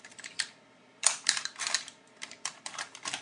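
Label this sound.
makeup items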